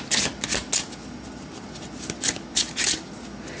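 Deck of oracle cards being shuffled by hand: short, irregular flicks and snaps of the cards, several in the first second and a few more later on.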